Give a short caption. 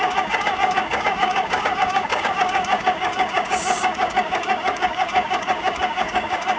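Electric starter cranking an old McCormick tractor's diesel engine.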